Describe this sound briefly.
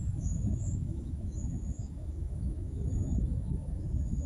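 Outdoor wind rumbling unevenly on the microphone.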